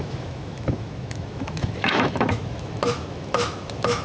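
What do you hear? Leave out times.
Wooden stakes being driven into the ground with a wooden club.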